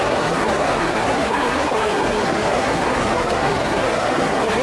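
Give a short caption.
Shallow mountain creek rushing over rocks and logs: a steady, even rush of fast water.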